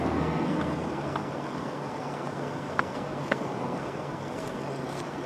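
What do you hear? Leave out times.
City street traffic.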